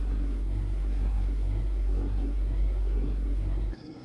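A steady low hum that cuts off abruptly just before the end.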